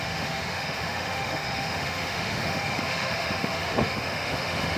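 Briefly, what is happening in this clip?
Yanmar AW82V rice combine harvester working.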